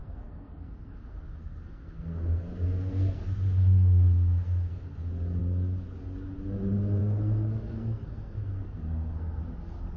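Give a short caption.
A motor vehicle's engine passing close by, its note rising and falling as it drives past.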